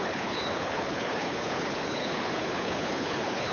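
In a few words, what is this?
river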